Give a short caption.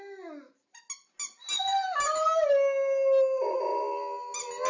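Rhodesian ridgeback howling along with a squeaky dog toy: short, sharp squeaks of the toy set off two long howls.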